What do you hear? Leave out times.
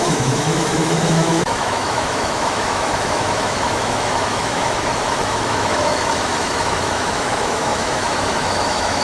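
Horizontal band sawmill running, its blade cutting lengthwise through a large hardwood log with a steady machine noise.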